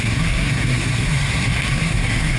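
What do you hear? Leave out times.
Motorboat engine running steadily at speed while towing a tube, over the rush of its churning wake.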